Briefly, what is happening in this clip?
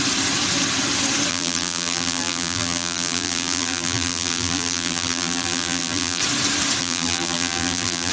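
Marinated beef strips sizzling steadily in a frying pan over a gas flame while being stirred and turned with a spatula; the marinade's water has cooked off and the meat is being dry-fried (bhuna).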